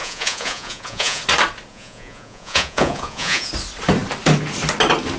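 Stifled scratching from inside a small freezer, a run of short scrapes, followed from about halfway by several knocks and thumps on the freezer cabinet.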